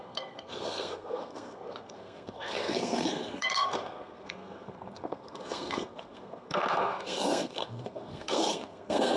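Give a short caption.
Metal spoons and chopsticks clinking and scraping against ceramic bowls and a stone pot during fast eating.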